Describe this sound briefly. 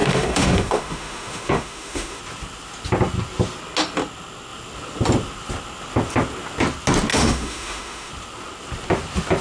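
Interior doors and cabinet doors of a fifth-wheel camper being opened and shut.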